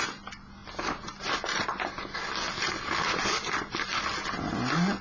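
Cardboard mailer and packing tape being handled and pulled open by hand: irregular rustling, crinkling and tearing, with a sharper rip about three seconds in.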